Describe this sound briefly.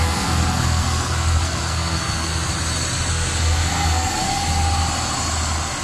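Two-unit TER regional passenger train pulling slowly away from the platform, its engines running with a deep, pulsing hum and the rumble of the train rolling over the track.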